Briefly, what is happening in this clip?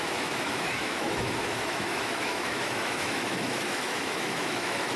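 Steady rush of water streaming down a water slide and splashing into the pool below.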